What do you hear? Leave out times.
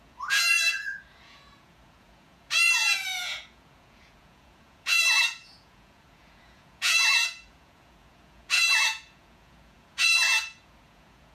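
A cockatoo and a yellow-headed Amazon parrot giving the same short, harsh cockatoo squawk over and over, the Amazon copying the cockatoo's call.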